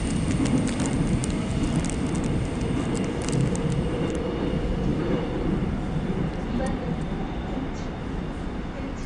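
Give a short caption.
Seoul Metro Line 9 train running between stations, heard from inside the car.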